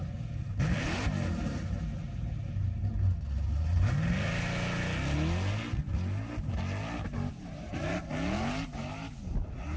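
Car engine revving and accelerating, its pitch climbing again and again in short rises.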